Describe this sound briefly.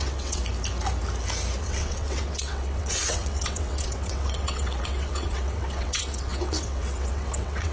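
Close-miked eating of thick noodles in chili sauce: slurping and wet chewing, with many short sharp mouth clicks and smacks throughout and a few longer slurps.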